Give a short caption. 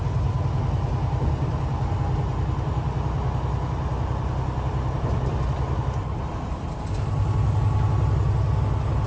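Engine and road noise inside a semi-truck cab at highway speed: a heavy, steady low drone.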